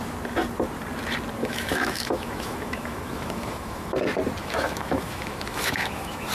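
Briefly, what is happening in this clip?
Shredded white cabbage rustling as it is handled and dropped into a wooden bowl, with light knocks on the wood.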